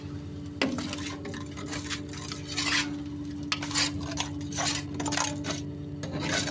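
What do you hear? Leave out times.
A metal hand tool scraping and knocking on the steel floor of a raised tipper truck body, in irregular strokes, clearing wet iron ore fines that have stuck to it. The truck's engine hums steadily underneath.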